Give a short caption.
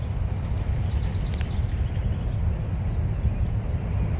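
Wind buffeting the microphone as a steady low rumble, with a few faint bird chirps.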